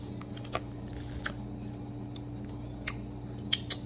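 Sharp light clicks of a clear plastic cup lid and drinking straw being handled, a few scattered at first and then a quick cluster near the end, over a steady low hum.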